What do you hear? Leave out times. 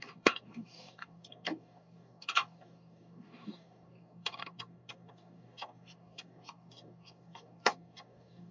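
Handling the perforated build plate of an UP! Plus 2 3D printer: scattered clicks, taps and scrapes as it is unclipped and slid off the platform, over a steady low hum.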